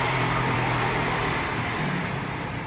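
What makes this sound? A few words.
vehicle engine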